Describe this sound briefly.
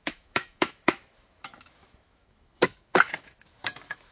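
A knife chopping and splitting bamboo.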